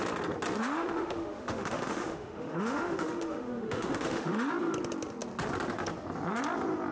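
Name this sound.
car engine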